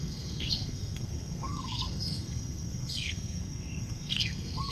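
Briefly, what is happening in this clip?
Wild birds calling from the riverbank trees: many short, high, downward-sweeping chirps.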